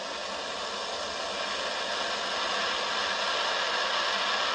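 Gas blowtorch on a screw-on canister burning with a steady hiss, its flame heating a bolt held in locking pliers until the bolt turns black.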